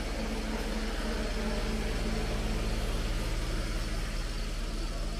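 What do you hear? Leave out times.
Steady low hum of a parked delivery truck's motor running.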